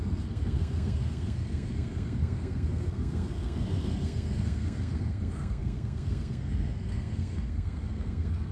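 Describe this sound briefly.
Freight cars of a passing train rolling by close at hand.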